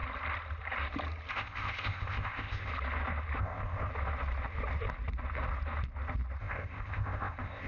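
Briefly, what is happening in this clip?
Seawater splashing and rushing against a longboard as the surfer paddles with his arms, heard from a camera mounted on the board's nose, with a deep rumble of water and wind on the mount.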